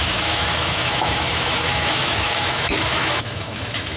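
Sautéed banana heart and pork sizzling in a wok, a steady hiss with a couple of light clicks; the sizzle drops off abruptly about three and a half seconds in.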